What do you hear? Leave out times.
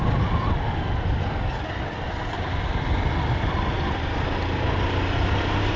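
Small-displacement motorcycle engine running as the bike rides slowly along a street, with a heavy low rumble of engine and road noise.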